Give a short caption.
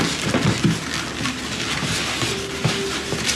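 A paper towel being rubbed around the inside of a glass baking dish to grease it, making soft scuffing and crinkling.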